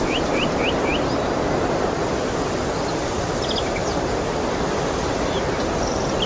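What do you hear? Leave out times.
Wind blowing steadily over an open field of green barley, gusting against the microphone. Small birds give short high chirps and quick trills of a few notes now and then.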